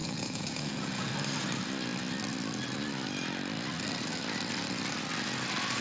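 A man imitating a snore into a handheld microphone: one long, rattling inhaled snore that never lets out, the kind of snorer who only breathes in.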